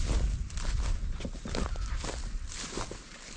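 Footsteps of a person walking through pasture grass, an uneven series of soft steps and swishes.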